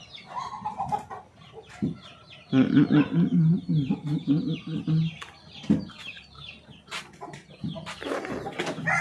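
Chickens clucking, with a stretch of low calls a few seconds in and a louder call near the end, over many short high chirps and scattered small clicks.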